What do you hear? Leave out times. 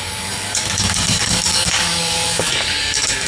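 K'nex crossing-arm lift mechanism clicking.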